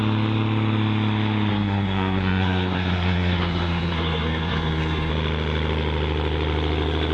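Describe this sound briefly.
Scania pulling truck's diesel engine running hard and rough.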